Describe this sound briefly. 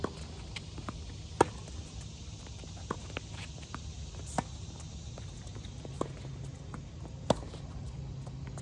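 Tennis balls struck by rackets and bouncing on a hard court.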